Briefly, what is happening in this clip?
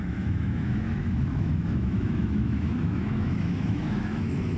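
Several F1 stock car engines racing in a pack, their revs rising and falling over one another as the cars lift off and accelerate.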